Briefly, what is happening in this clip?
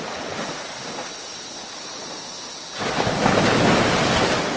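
Ocean surf.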